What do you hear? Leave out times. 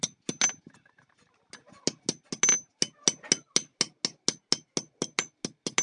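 A small hand hammer strikes a thin steel sheet held in pliers on a steel-block anvil.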